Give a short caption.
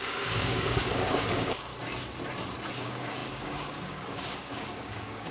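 Wet onion paste hitting hot oil in a steel kadai.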